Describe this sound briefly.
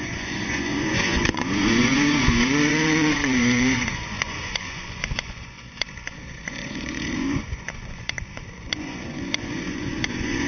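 GasGas 300 EC single-cylinder two-stroke enduro engine heard from its own handlebars while riding. The pitch rises and falls over and over as the rider opens the throttle and backs off through the gears.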